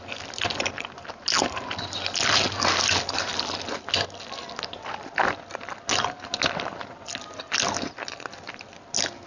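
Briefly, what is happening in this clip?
Eating by hand: fingers mixing and scooping rice with chicken curry on a steel plate, with wet chewing and crunching. The sounds come as many short clicks and crackles.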